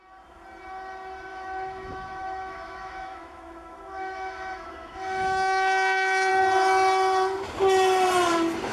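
Indian electric locomotive's horn sounding several long blasts, much louder from about four and a half seconds in, the last one sliding down in pitch as the train passes. Then the loud rush and rattle of the train going by.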